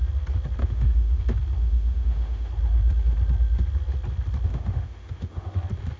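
Typing on a computer keyboard: a quick run of key clicks and thumps over a heavy low rumble. It stops shortly before the end.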